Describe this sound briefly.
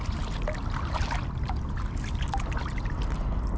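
Water trickling and splashing around a moving kayak, with small irregular drips and clicks over a steady low rumble.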